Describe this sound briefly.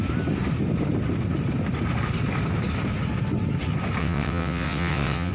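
Steady low rumble of wind buffeting the phone's microphone, with faint high tones and light clicks over it.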